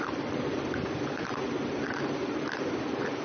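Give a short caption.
Close-up biting and chewing of hard white chalk sticks: about ten sharp crunches and snaps at irregular intervals.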